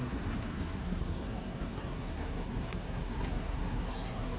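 Steady road noise from passing street traffic, with a few faint clicks.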